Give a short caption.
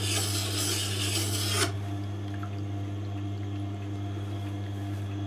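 Steel skew chisel held in a Tormek jig grinding against the slow-turning wet grindstone.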